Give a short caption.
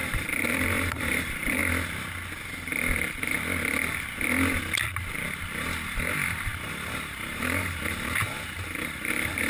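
KTM 350 XC-F dirt bike's single-cylinder four-stroke engine being ridden hard, revving up and down constantly as the throttle is worked, with the rattle of the bike over rough ground and a couple of sharp knocks from bumps.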